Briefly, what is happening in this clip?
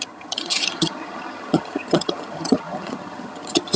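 A car interior being searched by hand: scattered clicks, small clatters and rustling as objects are moved about.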